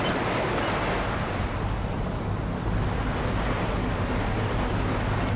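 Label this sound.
ocean waves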